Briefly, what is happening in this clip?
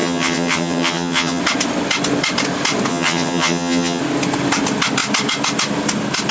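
Hand hammer striking red-hot steel on an anvil in runs of rapid, even blows with short breaks, as the blade is drawn out. A steady low drone sits underneath.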